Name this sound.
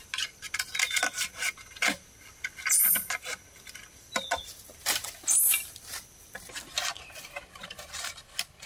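chopping, bird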